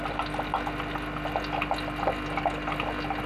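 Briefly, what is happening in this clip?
Aquarium water bubbling and trickling.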